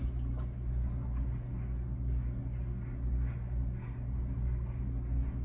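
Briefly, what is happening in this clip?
Light clinks and scrapes of a metal slotted spatula turning chicken in a pot of boiling water, over a steady low hum.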